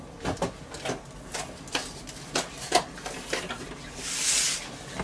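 Handling noise as a rolled bacon weave is unrolled across a wooden cutting board by hands in nitrile gloves: scattered sharp clicks and crackles, with a brief rustle near the end.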